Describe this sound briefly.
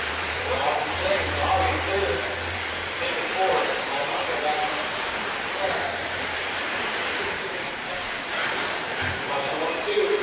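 1/10-scale electric RC sprint cars racing on a dirt oval: a high-pitched motor whine that rises and falls over and over as the cars lap, over a steady hiss of tyres and track noise.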